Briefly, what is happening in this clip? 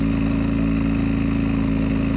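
Fichtel & Sachs Stamo ST-204 two-stroke stationary engine running a generator, at a steady, even speed throughout.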